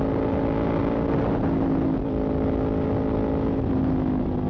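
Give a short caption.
KTM 990 Super Duke's V-twin engine running steadily under way.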